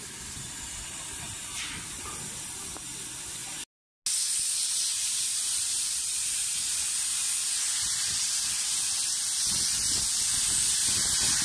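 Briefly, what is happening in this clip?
LMS Jubilee class steam locomotive 45596 Bahamas hissing loudly as steam billows over the platform.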